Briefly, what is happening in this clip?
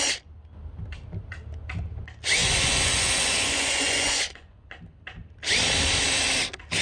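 Power tools working wood.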